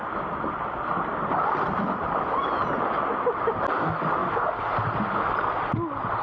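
Water rushing down an open water slide as a rider slides through it, a steady noisy rush with low rumble, heard close on an action camera carried by the rider.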